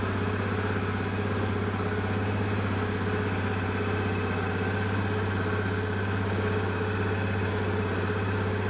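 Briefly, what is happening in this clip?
Suzuki Address V50 scooter's 49cc fuel-injected engine idling steadily, an even hum with no revving.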